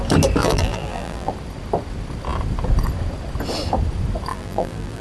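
Scattered knocks, clicks and rattles as a pike is handled and unhooked in a landing net against a boat's deck and gunwale, the loudest cluster about half a second in, over a low rumble of wind and water.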